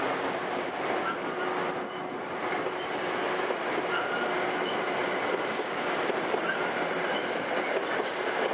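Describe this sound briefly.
NJ Transit commuter train's passenger coaches rolling past at close range: a steady rumble of wheels on rail with scattered clicks over the rail joints.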